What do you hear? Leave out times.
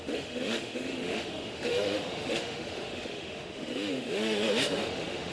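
KTM 200 EXC two-stroke single-cylinder enduro engine revving up and down as the throttle is worked along a tight trail.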